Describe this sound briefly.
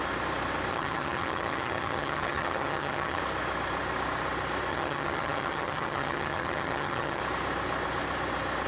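Case 580 Super L backhoe's diesel engine idling steadily close by.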